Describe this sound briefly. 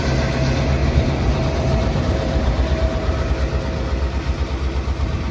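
Heritage diesel locomotives pulling a train away, led by 42105's two-stroke V16 EMD engine.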